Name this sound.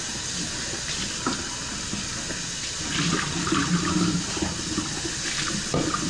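faucet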